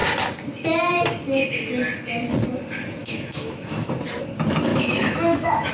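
Indistinct talking in the background, with a few sharp clicks about halfway through as a gas stove burner is lit.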